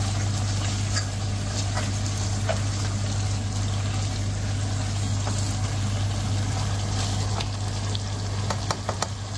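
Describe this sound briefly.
Mutton curry sizzling in a pot over the flame, with a few clicks and scrapes of a spatula against the pot. A steady low hum runs underneath.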